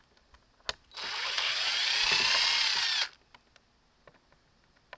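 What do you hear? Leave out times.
DeWalt 20V cordless impact driver with a small drill bit running in four separate bursts, each whining up in pitch as it spins up, while it drills small pilot holes through a paper template into a Sea-Doo's plastic panel. A few light clicks fall in the pauses between bursts.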